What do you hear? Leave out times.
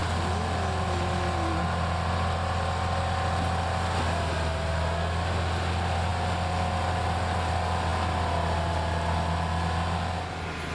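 New Holland TVT155 tractor engine running under steady load, driving a Maxer TYD220M forestry mulcher that is cutting through brush: a continuous low drone.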